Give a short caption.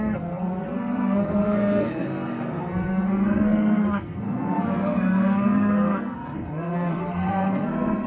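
A herd of Aberdeen Angus cattle mooing constantly, many calls overlapping, some low and drawn out, others higher and arching.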